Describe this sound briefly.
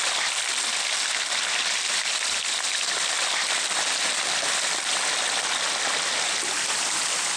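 Creek water running.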